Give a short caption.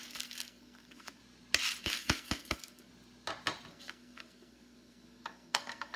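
Soaked sticky rice and peanuts tipped from a plastic colander into a cloth-lined metal steamer: scattered clicks and light clatter.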